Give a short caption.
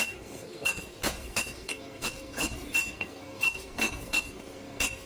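Hand hammer forging a red-hot steel bar on a piece of railway rail used as an anvil.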